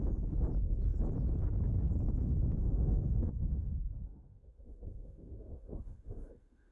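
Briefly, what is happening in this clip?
Wind buffeting the camera microphone.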